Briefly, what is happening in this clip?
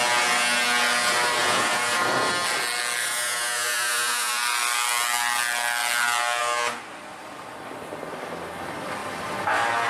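Parading trucks sounding multi-tone air horns.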